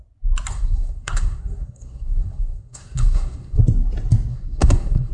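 Computer mouse clicks and keyboard keystrokes: sharp single clicks at irregular intervals, closer together in the second half, over a faint low hum.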